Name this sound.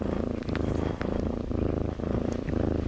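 kitten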